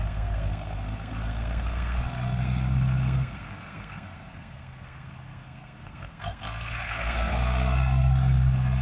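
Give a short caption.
Diesel engines of two farm tractors, a Massey Ferguson 385 pulling and a Belarus pushing, working hard under the load of a heavily laden trolley.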